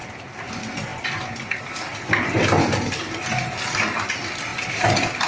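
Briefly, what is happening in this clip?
Two-shaft plastic shredder with a 20 HP motor chewing polyethylene drums: irregular crunching and cracking bursts.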